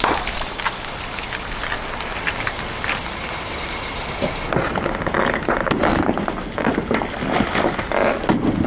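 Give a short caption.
Car tyre rolling over plastic spout pouches of liquid soap, a dense crackling and popping as the pouches are crushed and burst.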